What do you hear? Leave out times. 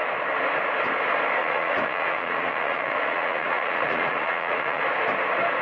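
Steady hiss from a medium-wave (AM) radio receiver, cut off sharply at the top like a narrow radio channel, with no programme audible.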